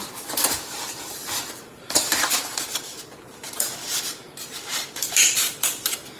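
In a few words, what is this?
handling objects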